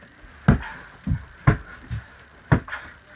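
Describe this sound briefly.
Pillow fight: about a dozen irregular thumps and slaps as pillows hit bodies.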